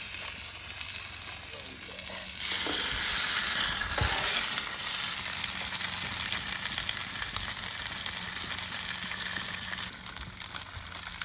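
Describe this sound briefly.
Venison shanks sizzling in hot oil in a heavy pan over a wood fire, searing to brown.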